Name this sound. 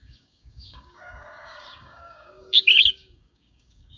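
bulbul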